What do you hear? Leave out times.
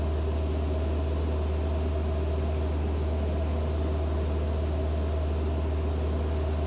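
Steady drone of a Van's RV-6A's piston engine and propeller in flight, heard in the cockpit: a constant low hum with a few faint steady tones above it.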